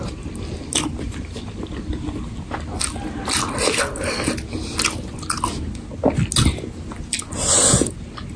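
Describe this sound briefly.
Close-up chewing and biting of food, faint, with many small mouth clicks scattered throughout.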